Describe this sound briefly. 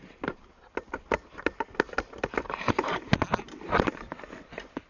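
Footsteps climbing an old wooden staircase.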